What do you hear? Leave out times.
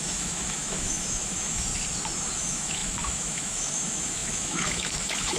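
Steady high-pitched drone of insects with the faint wash of a stream.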